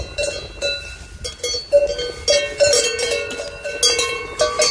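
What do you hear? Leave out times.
Cowbells on grazing cows clanking irregularly.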